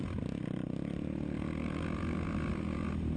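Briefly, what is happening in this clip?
Race quad's single-cylinder engine heard onboard at full race pace, revving up and down with throttle and gear changes.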